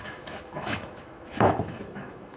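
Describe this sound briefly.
Large knife cutting into a raw head of white cabbage on a wooden board: crisp crunching cuts and sharp knocks, two of them much louder than the rest.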